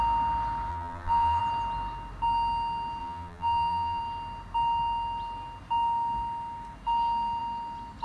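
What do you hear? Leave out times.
Outdoor wind and rumble.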